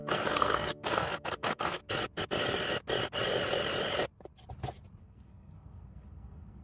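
Kenwood electric mini chopper run on pulse in quick short bursts, its blade chopping raw minced meat. It stops a little over three and a half seconds in.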